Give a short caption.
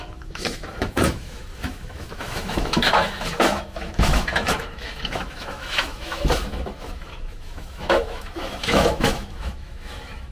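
Irregular metallic clanks, knocks and rattles of a sheet-metal blower housing, cabinet panels and hand tools being handled, coming in clusters with short lulls between them.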